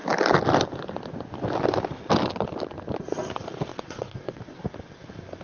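Clear plastic zip-top bag crinkling as hands rummage in it for soaked chestnuts: bursts of crackly rustling in the first few seconds, then fainter scattered crinkles and ticks.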